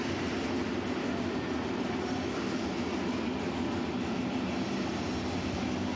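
Steady, loud rumbling noise of a moving vehicle.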